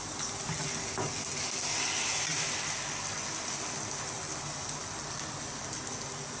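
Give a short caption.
Beaten egg frying with a steady low sizzle in a nonstick frying pan.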